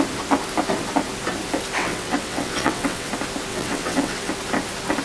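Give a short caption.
A guinea pig with dental malocclusion chewing and crunching dry food pellets: a rapid, irregular run of small crisp clicks, over a faint steady hum.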